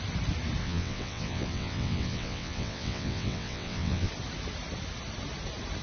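Steady rushing of a muddy flash-flood torrent pouring down a rock cliff in heavy rain, with a deep rumble and irregular gusts of wind on the microphone.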